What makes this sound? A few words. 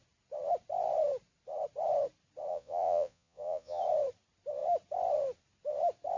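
dove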